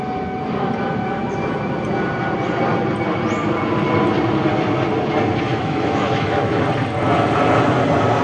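Jet airliner flying overhead: a steady, loud jet-engine roar that starts suddenly.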